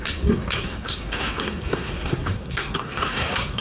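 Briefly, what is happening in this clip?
Close-up wet eating sounds of snails in spicy sauce: lips smacking, sucking and slurping as the meat is pulled from the shells by hand, heard as a dense run of short, irregular clicks.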